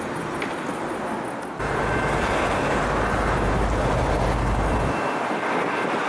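A train approaching through a station, a steady rushing noise. It turns suddenly louder about one and a half seconds in, with a deep rumble for the next few seconds.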